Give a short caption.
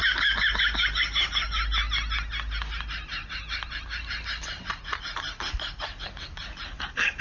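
Laughter.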